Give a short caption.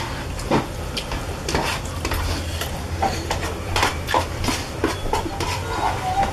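Instant ramen noodles being slurped and eaten, with short irregular clicks and scrapes of utensils against paper noodle cups.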